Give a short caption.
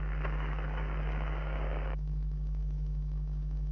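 Steady low electrical hum under an old-television test card, with two bursts of static hiss.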